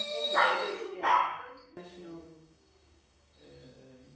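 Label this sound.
dog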